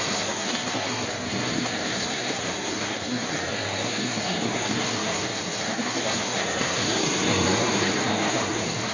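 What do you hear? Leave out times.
Small sea waves washing against the rocks at the shoreline.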